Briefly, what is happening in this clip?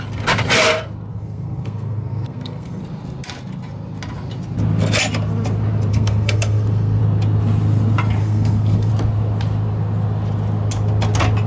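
A screwdriver clicking and scraping against the pressed-steel parts of a toy truck as a clip and pin are pried off a hoist lever. Sharp metallic clicks and short scrapes come irregularly over a steady low hum.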